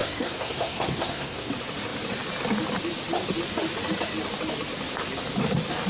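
Scattered soft clicks and small crackles of dry leaf litter and twigs, handled and shifted by a foraging long-tailed macaque, over a steady high hiss; one sharper click about four and a half seconds in.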